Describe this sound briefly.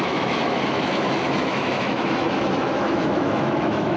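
HAL HJT-16 Kiran Mk II jet trainers flying past overhead in close formation, their turbojet engines making a loud, steady jet noise.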